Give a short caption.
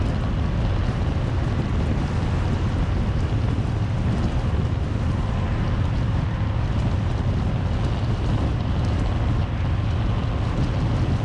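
Harley-Davidson Fat Bob's V-twin engine running steadily while riding, with wind rushing over the handlebar-mounted GoPro's microphone.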